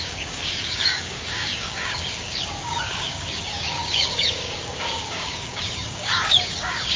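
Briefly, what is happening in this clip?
Birds chirping and calling by a lake.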